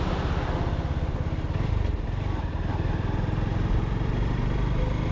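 Honda CB190's single-cylinder engine running steadily as the motorcycle rides along the road, with wind noise on the microphone.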